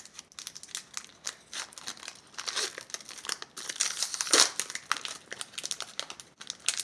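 Foil wrapper of a Pokémon card booster pack crinkling and tearing as it is pulled open by hand, with the loudest crackle about four seconds in.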